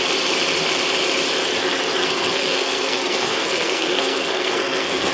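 Pigeon breast fillets frying in hot butter and rapeseed oil in a pan, a steady sizzling hiss.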